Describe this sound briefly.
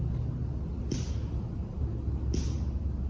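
BB guns firing.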